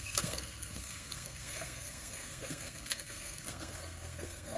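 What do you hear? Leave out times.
Plastic bubble wrap crinkling and rustling as it is pulled off small boxes, with a few sharp crackles and clicks, over a steady low hum.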